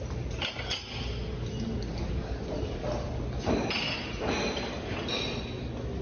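Scattered clinks and knocks of china plates and metal serving tongs at a buffet counter, over a steady low room hum.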